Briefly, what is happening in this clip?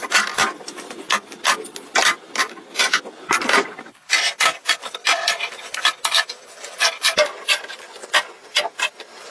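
Plastic and metal makeup palettes and compacts clicking and tapping against clear acrylic organizers as they are set in place: a quick, uneven run of sharp clicks with a few short pauses.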